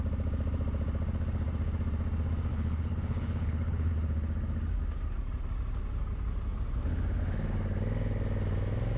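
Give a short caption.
Honda CRF1100L Africa Twin's 1084 cc parallel-twin engine running under way at steady revs.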